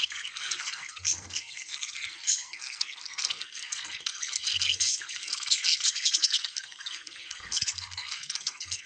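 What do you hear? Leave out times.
A flock of budgerigars chattering and chirping continuously, many birds at once, with frequent short clicks of beaks pecking at seed.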